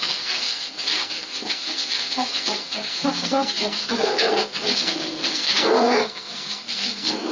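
Young puppies play-fighting, giving several short growls and whines from about two and a half seconds in.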